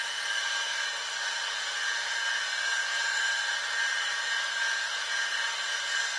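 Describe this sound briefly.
Oil-lubricated friction test rig running. Its electric motor spins a steel ring against a metal test sample pressed under a 1 kg load, making a steady, loud, high-pitched metal-on-metal grinding whine.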